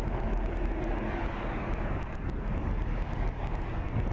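Wind buffeting the microphone in a loud, steady rumble, with a faint engine hum under it for about the first second and a half.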